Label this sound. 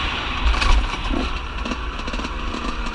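off-road vehicle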